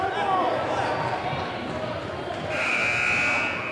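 A referee's whistle blown once, a steady shrill blast about a second long, near the end, over voices in the gym.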